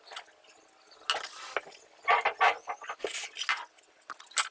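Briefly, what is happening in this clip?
Small wooden boards being handled and fitted together on a wooden workbench while a box is assembled.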